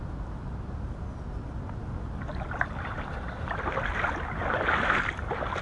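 Low, steady rumble of wind and water at the camera. About two and a half seconds in comes a click, then scuffing and rubbing as the GoPro action camera is picked up and handled, loudest about four and a half seconds in.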